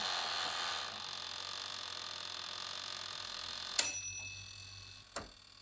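Toaster oven running with a steady hum, then its timer bell dings once about four seconds in and rings away, signalling that the cooking time is up. A short click follows near the end.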